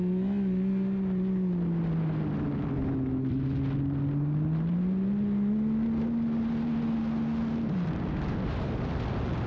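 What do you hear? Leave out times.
Yamaha Sidewinder snowmobile's turbocharged three-cylinder engine under way, its revs rising and falling as the throttle is worked.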